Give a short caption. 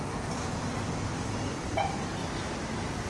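City street traffic.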